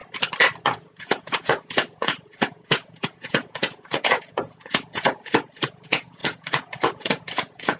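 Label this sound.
playing cards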